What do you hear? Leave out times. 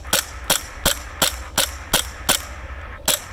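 ICS BLE XPD gas blowback airsoft pistol firing shot after shot, each a sharp pop with the slide cycling.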